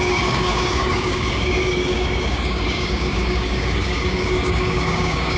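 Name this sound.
train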